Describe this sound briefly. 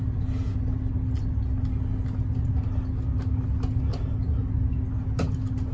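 Screwdriver turning and tightening a brass terminal screw on a GFCI outlet, giving about ten scattered small clicks and ticks, over a steady low hum.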